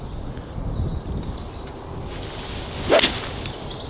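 A golf iron swung at a ball: a brief swish, then one crisp, loud strike of clubface on ball a little after three seconds in.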